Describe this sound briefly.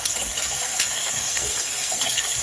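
Fish and vegetables frying in hot oil in a pan: a steady sizzle with scattered crackles and pops.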